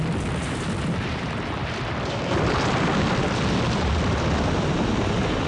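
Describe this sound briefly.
A train hitting a Renault Espace at about 70–80 mph: a continuous, loud din of the crash, with ballast stones and wreckage flying.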